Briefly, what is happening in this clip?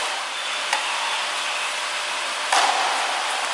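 Tennis rally on a hard court.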